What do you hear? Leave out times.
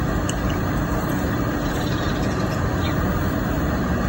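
Steady low background rumble with a few faint, sharp ticks scattered through it.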